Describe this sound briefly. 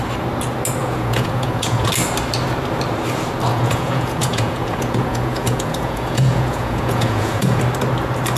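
Light clicks and taps of tablet parts being handled: the mainboard and plastic frame knocking and pressing together on a silicone work mat.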